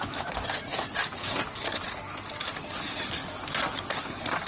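Scissors snipping through paper in a run of short, crisp cuts, then paper rustling as the cut sheet is handled, with a louder cluster of clicks and rustles near the end.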